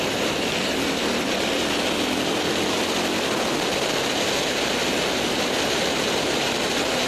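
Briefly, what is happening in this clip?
Dirt bike engine running steadily while riding, its note coming and going under heavy wind noise on the helmet-mounted microphone.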